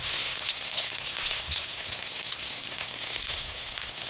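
Sea trout fillets frying in Wagyu A5 beef fat in a hot cast-iron skillet: a steady sizzle dense with fine crackles.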